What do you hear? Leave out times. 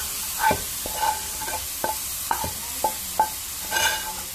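A spatula scraping and knocking the melted khoya-and-sugar mixture out of one metal pan into a kadhai.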